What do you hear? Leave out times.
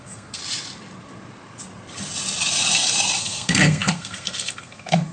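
Ice and water in a stainless steel mixing bowl: a pour-like hiss.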